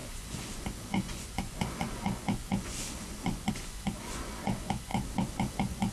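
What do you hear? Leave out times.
Apple Pencil tip tapping on the iPad's glass screen as short fur strokes are drawn.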